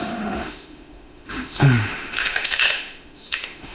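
Typing on a computer keyboard: a quick run of keystrokes about halfway through and a couple more just before the end.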